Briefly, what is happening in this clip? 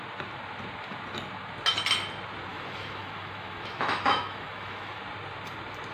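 Metal kitchen utensils clinking against a stainless steel tray and bowl.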